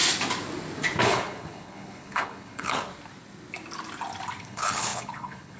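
Coconut milk trickling from a steel mesh strainer into a ceramic bowl while a spoon presses ground coconut paste through the mesh. A sharp knock about half a second in, likely metal on metal, and several softer scrapes and clinks of the spoon against the strainer.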